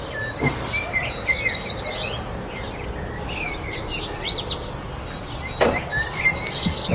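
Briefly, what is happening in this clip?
Outdoor rural ambience: small birds chirping and twittering throughout.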